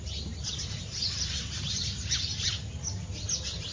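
Small birds chirping: many quick, high-pitched calls overlapping without a break, over a low steady background rumble.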